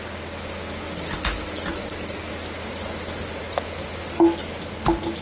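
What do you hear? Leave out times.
Irregular clicks of a computer mouse and keyboard.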